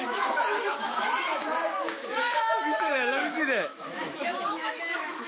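Several people talking over one another, loud party chatter with no single clear voice.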